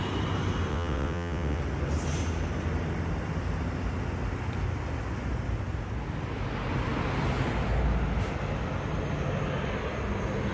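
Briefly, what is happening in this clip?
Road traffic.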